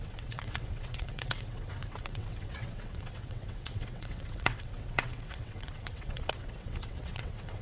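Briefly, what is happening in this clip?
Fire crackling: irregular snaps and pops over a steady low rumble.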